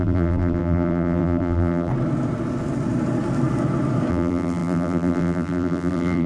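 Steady mechanical hum from a running Traeger wood-pellet grill, its fan and auger motor droning at an even pitch. A sharp click comes near the end.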